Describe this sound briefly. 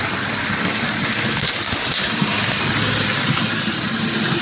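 Model train, a GP38-2 diesel locomotive pulling freight cars on table-top track, running with a faint steady noise from its motor and wheels on the rails.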